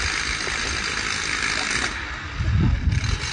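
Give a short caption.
Construction-site machinery.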